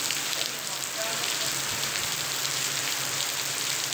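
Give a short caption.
Rain pouring steadily onto a flooded concrete yard: a dense, even hiss of drops splashing on standing water.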